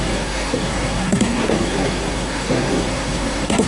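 Computer mouse button clicking over near silence: two quick double clicks, about a second in and near the end.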